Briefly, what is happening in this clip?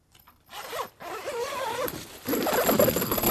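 A zipper being pulled in a few strokes, a rasp whose pitch rises and falls with the pulling speed. The last, longest pull is the loudest.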